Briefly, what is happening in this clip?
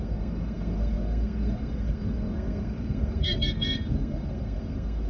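Low steady rumble of a car and traffic, with a vehicle horn tooting in short beeps.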